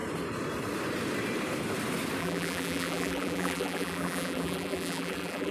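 Freight train of tank cars rolling past close by: a steady noise of steel wheels running on the rails, a little louder in the middle.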